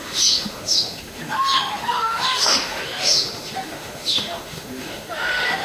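Field hockey players' voices calling out on the pitch, heard at a distance, with one sharp crack about halfway through, typical of a hockey stick striking the ball.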